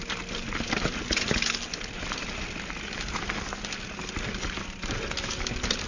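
Mountain bike rolling down a steep, rough dirt trail, heard from a helmet or bike-mounted action camera: a steady rush of tyre and wind noise with frequent small knocks and rattles from the bike over the ground.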